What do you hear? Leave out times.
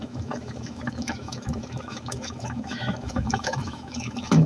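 Wet, pulpy grated onion and water pouring and being scraped from a bowl onto a chicken in a metal cooking pot, with a scatter of sharp knocks of the spoon and bowl against the pot.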